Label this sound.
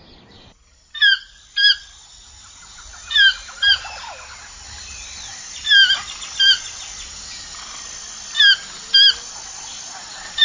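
toucan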